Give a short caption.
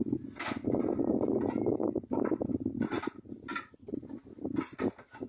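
Plastic plates being taken off a stack and set down one by one on a plastic sheet on the floor: a string of light clacks of plastic on plastic, with rustling and scraping as they slide on the sheet.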